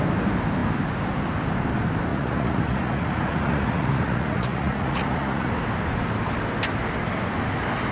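Steady outdoor city ambience, a low rumble of distant road traffic. A few faint clicks come about halfway through.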